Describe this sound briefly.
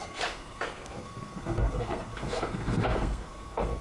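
Handling noise from a laser-cut plywood hurdy-gurdy being lifted and set down: scattered wooden knocks and rubbing.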